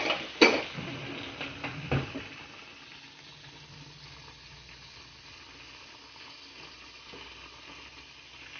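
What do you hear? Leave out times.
Metal spoon stirring and scraping rice in a stainless steel saucepan, with scattered light clinks against the pot.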